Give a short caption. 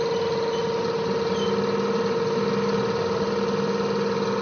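A machine running with a steady, even whine at one constant pitch.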